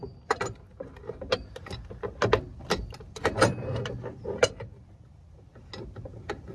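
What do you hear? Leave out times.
Irregular metal clinks, knocks and clatter as scrap antenna parts and brass connectors are handled and taken apart by hand.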